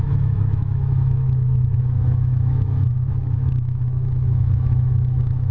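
Yamaha FZ8's inline-four engine running at a steady mid-range note as the motorcycle holds speed through a bend, recorded on board.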